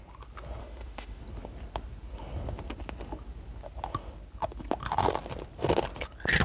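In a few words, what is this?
chip chewing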